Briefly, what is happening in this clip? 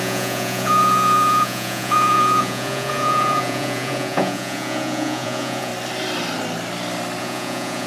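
Cat 262C skid steer's diesel engine working under load.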